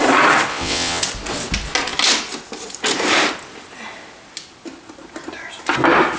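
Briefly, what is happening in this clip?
Scraping and rubbing on a plywood floor as a steel tape measure is drawn out along a spirit level, with a few light clicks.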